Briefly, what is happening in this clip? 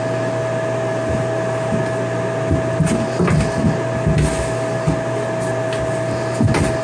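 A kitten's paws and body knocking and scuffling against a bathtub as it spins after its tail.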